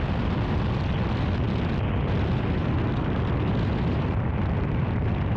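Loud, steady rush of wind and heavy rain on a helmet-mounted microphone during a motorcycle ride at road speed, with the bike's engine buried beneath it.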